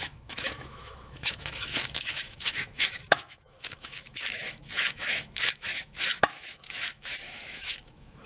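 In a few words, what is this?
sandpaper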